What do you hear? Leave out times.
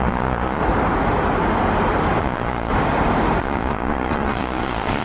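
ET2M electric multiple unit running in towards a platform: a steady rushing rumble that grows slightly louder and brighter as the train nears.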